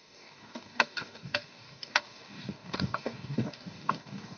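Mountain bike rattling over a bumpy grass trail: irregular sharp clicks and knocks from the bike, with a low rolling rumble that builds from about halfway.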